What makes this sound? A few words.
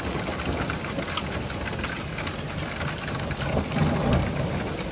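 thunderstorm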